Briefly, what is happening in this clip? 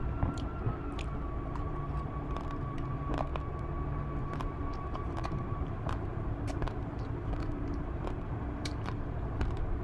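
Close-up chewing of basmati rice mixed with Milo, with many short sharp clicks of a metal spoon scraping and tapping against the bowl. These sound over a steady low rumble in the background.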